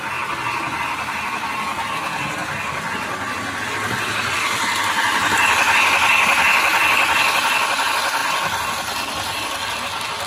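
Fleischmann P8 (BR 38) model steam locomotive running with its Zimo MX645 sound decoder, which plays steam-engine hiss through the model's small loudspeaker. The sound swells about four and a half seconds in, is loudest as the engine passes close, and eases off toward the end.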